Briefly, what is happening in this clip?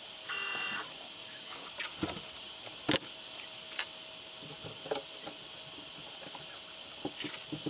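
Root 3 Lite 3D-printed CNC machine working a PCB: short whining runs of its stepper motors and scattered clicks and knocks over a faint steady tone.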